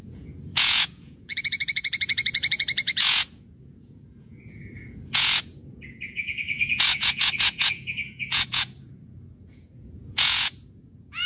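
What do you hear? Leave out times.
Ashy drongo singing loud and vigorously: short harsh, scratchy notes mixed with rapid buzzing rattles and several quick upward-sweeping whistles, given in irregular bursts.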